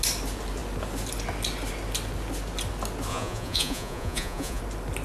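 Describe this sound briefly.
Close-miked eating of spicy glass noodles.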